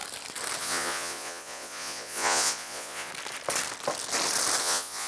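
Cardboard box and paper packaging rustling and scraping in several irregular bursts as the box is opened and its tape pulled off.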